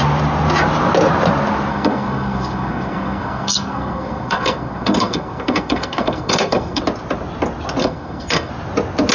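Irregular sharp metallic clicks and knocks as a short steel paintless-dent-repair hook tool is fed through an access hole and worked against the inside of a Mini Cooper's quarter panel.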